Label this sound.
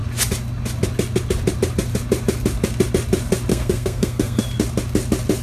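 breadcrumb canister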